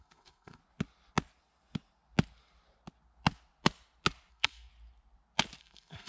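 Wood being chopped into small pieces: a dozen or so sharp wooden knocks at uneven intervals, roughly one every half second.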